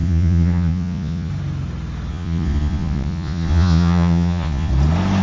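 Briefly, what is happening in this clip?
2005 Jeep Liberty's engine revving up and down as it crawls over a rocky climb.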